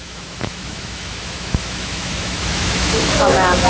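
Steady hiss of room noise on the microphone, growing louder toward the end, with a single short click before the middle and a faint voice about three seconds in.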